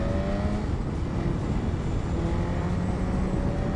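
Sport superbike engine under way, its pitch slowly rising as it accelerates, dropping back once about one and a half seconds in and then climbing again, over a steady rush of wind and road noise.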